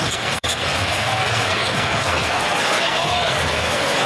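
Arena crowd noise during live basketball play, with a ball bouncing on the hardwood and a few faint sneaker squeaks. The sound drops out sharply for an instant less than a second in.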